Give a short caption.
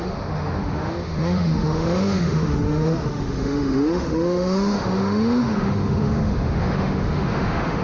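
Two-stroke mountain snowmobile engine being ridden through deep powder, its revs rising and falling over and over with the throttle.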